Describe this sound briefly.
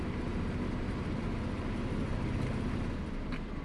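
In-cab drone of a Kenworth prime mover's Cummins 15-litre diesel engine pulling hard at highway speed, with tyre and wind noise, while overtaking another road train.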